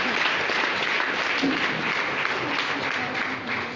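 Audience applauding: dense, steady clapping from a large crowd that thins a little near the end.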